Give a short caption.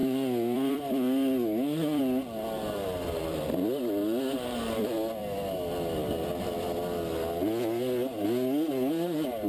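Honda CR250 single-cylinder two-stroke motocross engine heard from on the bike, revving hard and dropping back over and over with throttle and gear changes as it is ridden flat out.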